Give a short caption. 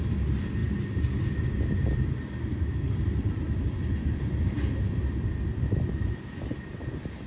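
Tank cars of a long freight train rolling past: a steady low rumble of steel wheels on rail.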